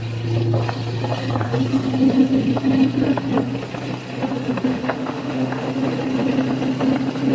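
Motorcycle engine running steadily at cruising speed, with many short clicks and rattles over the hum.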